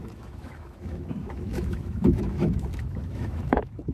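Sounds aboard a small fishing boat at sea: a steady low rumble of water and wind against the hull, with a couple of sharp knocks as the net is worked.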